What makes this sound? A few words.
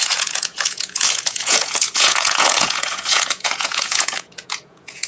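card pack wrapper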